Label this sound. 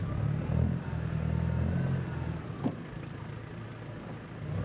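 engine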